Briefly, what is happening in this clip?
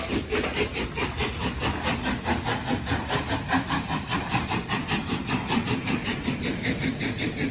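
LMS Royal Scot class three-cylinder 4-6-0 steam locomotive 46100 'Royal Scot' working through the station, its exhaust beating rapidly and evenly.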